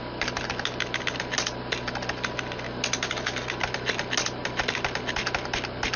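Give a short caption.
Typing on a computer keyboard.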